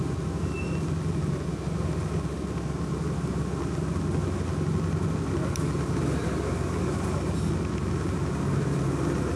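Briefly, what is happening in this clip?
Passenger ferry's engine running with a steady low drone, heard from inside the boat's covered passenger deck.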